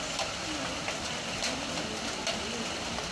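Steady rain falling on a corrugated metal roof, with heavier drops striking the sheet metal in sharp, irregular ticks about once a second.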